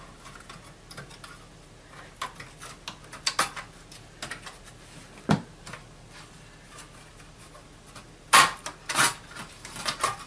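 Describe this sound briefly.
Sharp clicks, taps and light scrapes of metal and plastic parts handled by hand as the metal shield over the memory slots of a Dell Inspiron 23 all-in-one is unclipped and lifted off. The clicks come singly and in small clusters.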